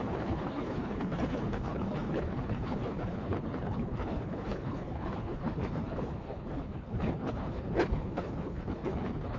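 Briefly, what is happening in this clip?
Steady rumble of wind and road noise from a camera riding along a paved road, with passing motorbike traffic.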